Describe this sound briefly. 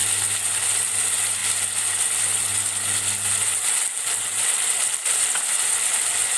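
Chopped bitter gourd and potato sizzling in hot oil with onions and green chillies in a kadhai: a steady, loud frying hiss, with the odd click of a slotted spoon stirring.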